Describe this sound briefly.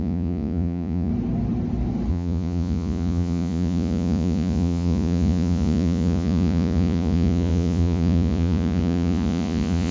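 Automatic tunnel car wash heard from inside the car: a steady low rumble of the wash machinery.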